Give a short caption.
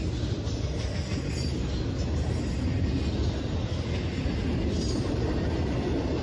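Double-stack intermodal container cars of a freight train rolling past close by. The steel wheels make a continuous heavy rumble on the rails that swells and eases as the cars go by, with scattered clacks over the rail joints.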